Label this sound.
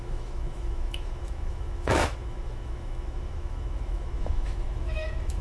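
hand fan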